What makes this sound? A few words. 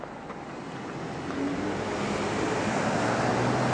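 car horn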